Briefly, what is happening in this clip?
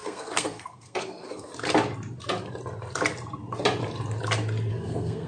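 Silicone spatula stirring soaked chickpeas through thick masala in an aluminium pressure cooker.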